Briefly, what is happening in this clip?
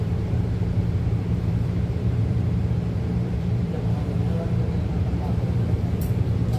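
Cabin of a Nova Bus LFS hybrid-electric city bus under way.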